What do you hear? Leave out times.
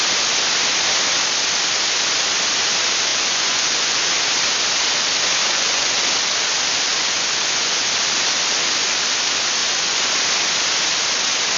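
Steady, even hiss of recording noise that does not change throughout, with no distinct sounds in it.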